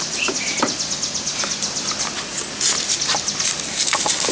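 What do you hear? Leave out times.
Outdoor ambience.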